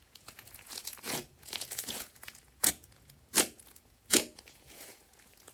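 A large mass of slime being folded and pressed by hand: sticky crackling and squishing, then three sharp pops about two-thirds of a second apart as pockets of trapped air burst under the fingers.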